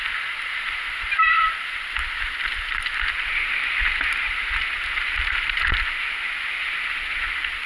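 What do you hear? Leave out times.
Ride noise from a camera on a mountain bike going down a snowy forest trail: a steady hiss of wind and tyres on snow, with knocks and rattles of the bike over bumps.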